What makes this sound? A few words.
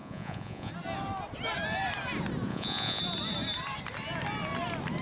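whistle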